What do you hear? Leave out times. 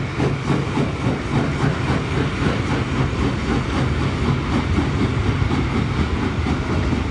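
ČSD 434.2 steam locomotive hissing steam, with a steady tone in the hiss.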